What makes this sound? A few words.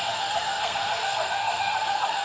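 lawn tractor engine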